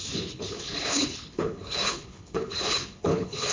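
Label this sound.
wood scraping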